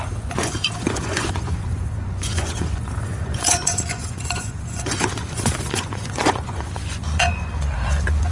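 A stainless-steel mug and a glass bottle clinking as they are handled and taken out of a bag, with some rustling: several sharp clinks, a few of them ringing briefly, the loudest about three and a half seconds in.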